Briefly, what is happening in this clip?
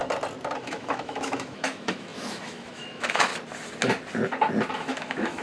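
Sheets of paper being handled and rustled, with irregular clicks and light knocks of things being moved about.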